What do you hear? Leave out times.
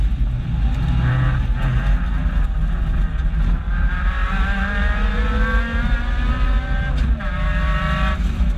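Toyota AE86's four-cylinder engine heard from inside the cabin, revving hard through the gears: its pitch climbs steadily several times and drops back at each gear change.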